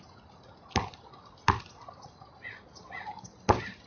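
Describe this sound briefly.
Basketball bouncing on a hard outdoor court.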